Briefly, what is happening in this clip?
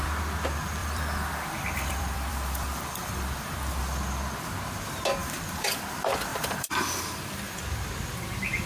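Sharp clicks and taps of thin aluminium drink cans being handled, as raw beef is pushed by hand into a cut-open can and cans are set down on a metal tray.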